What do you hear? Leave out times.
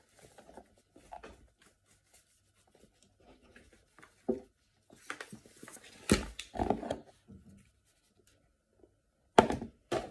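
Food prep at a kitchen worktop.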